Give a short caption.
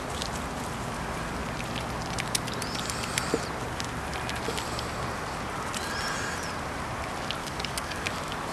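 Squirrel gnawing dried white corn kernels off the cob.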